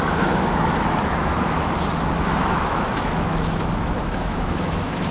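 Steady hum of city street traffic from the avenue beside the sidewalk, with a few faint clicks over it.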